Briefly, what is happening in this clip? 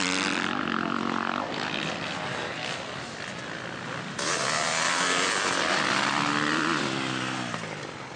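Motocross dirt bike engines revving hard, the pitch climbing and dropping again and again as riders accelerate, shift and back off through corners and jumps, with one bike after another passing close by.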